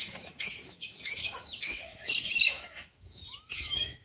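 Birds chirping in short, high-pitched bursts, several in quick succession, then a brief lull and one more chirp near the end.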